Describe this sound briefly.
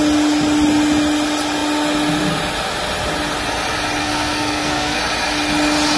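The 4.5 kW air-cooled spindle of a 1325 CNC wood router runs with a steady high hum while its bit cuts into a wood board sheet, over a dense cutting hiss.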